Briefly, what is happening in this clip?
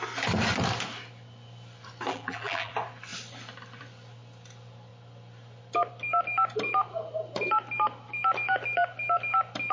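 Cordless telephone being dialed.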